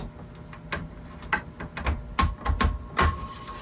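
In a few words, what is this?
plastic bezel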